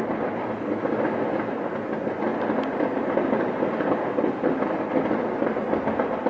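A fireworks display going off without pause: a dense crackle of many overlapping bangs, with sharper single cracks about two and a half seconds in and again near the end.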